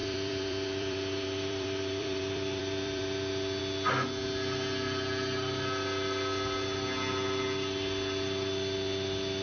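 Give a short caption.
Techno HDS CNC router spindle running a horizontal aggregate head, a steady whine of several held tones.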